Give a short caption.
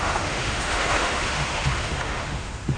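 Small lake waves lapping and trickling at the shore.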